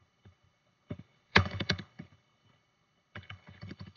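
Computer keyboard keystrokes: a few isolated clicks about a second in, a louder quick flurry of keys around a second and a half, then a run of fast, light key taps near the end.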